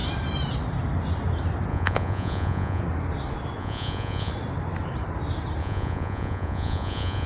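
A bird calling: several short arched calls a few seconds apart, over a steady low rumble.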